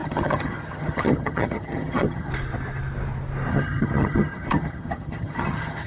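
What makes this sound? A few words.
plastic trim panel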